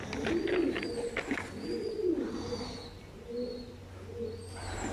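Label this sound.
pigeon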